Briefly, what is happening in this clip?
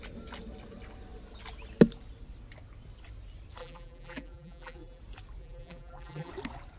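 Water sloshing and dripping as a snail rake on a rope is hauled back through a pond.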